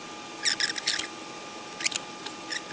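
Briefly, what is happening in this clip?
Irregular clusters of small scratchy clicks and snips from hands and tools working the wiring of a vacuum-tube radio chassis.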